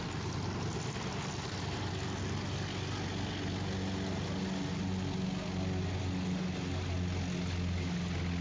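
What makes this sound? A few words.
airplane engine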